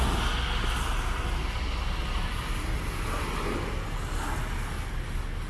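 City street traffic on wet roads: a steady wash of car engines and tyre noise with a low rumble, and a short sharp noise right at the start.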